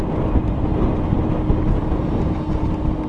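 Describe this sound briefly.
Wind buffeting the microphone of a handlebar-mounted action camera, mixed with tyre noise from a bicycle rolling at speed.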